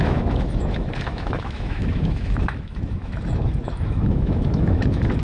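Freeride mountain bike descending a rocky trail: tyres crunching over loose stones while the bike rattles and knocks over the bumps, over a steady low rumble.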